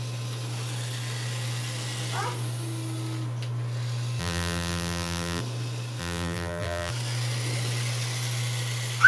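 Small electric motors of remote-control toy bumper cars whirring as they are driven, the whir stopping briefly a few times when the throttle is let go, over a steady low hum. A brief loud squeal near the end.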